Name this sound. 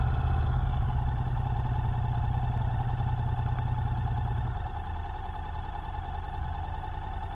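motorcycle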